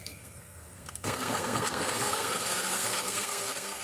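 Countertop blender switching on about a second in and running steadily, puréeing a thick green mixture.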